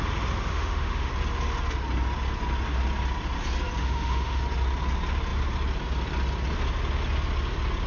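Peterbilt semi truck's diesel engine running at low speed with a steady, deep rumble as the tractor-trailer is maneuvered at a loading dock, with a faint thin whine in the middle.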